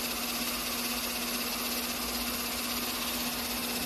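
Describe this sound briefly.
Steady low electrical hum over a constant hiss.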